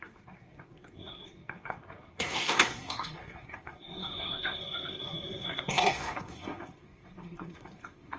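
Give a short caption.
Metal spatula scraping and clinking against a steel wok and a stainless-steel bowl as spinach-and-potato curry is spooned out, with soft wet plops of the curry landing. About a dozen short, faint strokes, some leaving a brief metallic ring.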